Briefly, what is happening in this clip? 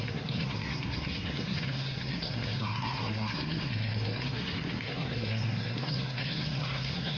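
Outdoor ambience made up of a dense chorus of small calling animals and a steady low hum underneath.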